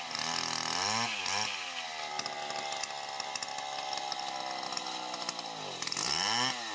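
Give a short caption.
Stihl MS 070 two-stroke chainsaw ripping lengthwise through a jackfruit log.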